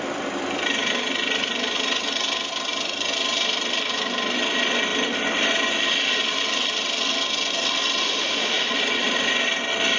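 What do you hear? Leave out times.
King Canada woodworking lathe running steadily while a hand turning tool cuts into a spinning laminated Western red cedar paddle loom.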